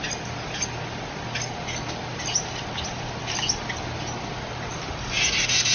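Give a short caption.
Carolina wren calls.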